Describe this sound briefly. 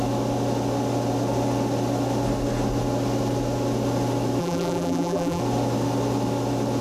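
CNC vertical milling machine running its program: a steady low machine hum while it moves a marker over paper.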